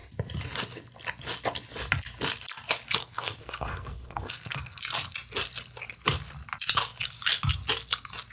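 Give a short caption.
Close-miked chewing of crisp corn-flake cereal in milk: a steady run of loud crunches and crackles, with a few brief pauses between mouthfuls.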